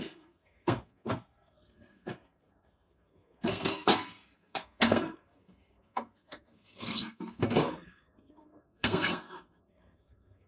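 Iron tawa (flat chapathi griddle) being set down and shifted on a gas stove's metal pan support, making a series of sharp knocks and short clattering scrapes with pauses between them. The longest clatters come about three and a half, six and a half and eight and a half seconds in.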